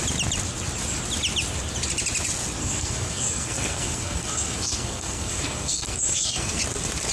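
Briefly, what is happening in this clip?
Small finches, American goldfinches and pine siskins, giving short high chirps and twitters in scattered clusters.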